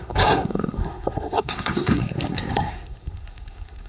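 Handling noise of a stock Baofeng rubber antenna being turned over in the fingers: a handful of sharp clicks and short rustles, the loudest a little before three seconds in.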